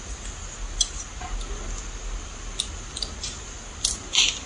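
Small metallic clicks from handling a brass lock cylinder and plug with a thin steel tool while taking it apart: a few faint ticks, then two sharper clicks near the end.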